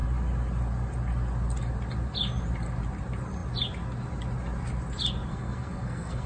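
A bird calling: a single short high chirp that falls in pitch, repeated about every one and a half seconds, over a steady low rumble.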